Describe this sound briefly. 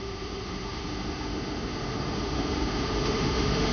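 Fiber laser cutting head cutting 1.2 mm sheet metal.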